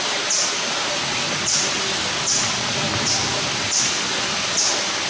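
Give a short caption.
Tropical rainforest ambience.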